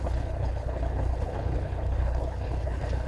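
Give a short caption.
Piper Archer's four-cylinder Lycoming engine and propeller running steadily, heard from inside the cockpit as the plane lines up and rolls down the runway for takeoff.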